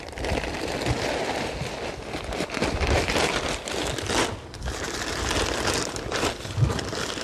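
Plastic bag of mushroom compost crinkling and rustling as compost is tipped out of it into a plastic worm farm tray, with a couple of sharper crackles partway through.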